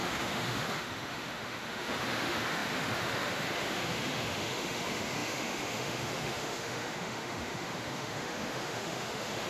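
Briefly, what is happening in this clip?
Steady rushing of a small stream spilling over a low step and running through a metal-grated channel.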